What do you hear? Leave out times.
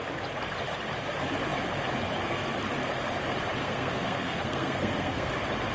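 Steady rushing of shallow river water flowing over the riverbed, with no break or change.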